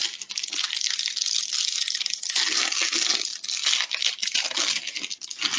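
Trading-card pack wrapper being torn open and crinkled by hand, with the stack of cards inside rustling as it is pulled out. The sound is a continuous crackly rustle that stops abruptly at the end.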